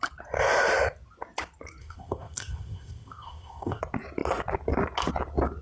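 Close-up chewing of fried fish and rice, with wet mouth clicks and smacks that come thickest in the second half. A short breathy rush about half a second in.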